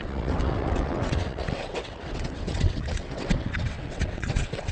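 Quick footsteps crunching on a pebble beach, a steady run of thumps and gravel scrunches close to the body-worn camera.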